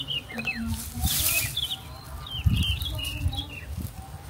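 A quick series of short, high, falling chirps from a small animal, over rustling in grass and a soft low thump about two seconds in.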